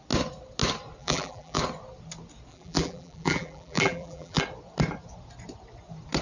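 SwissTech hatchet chopping into a green stick on the ground. The chops are sharp and come about two a second, in three runs of five, five and two.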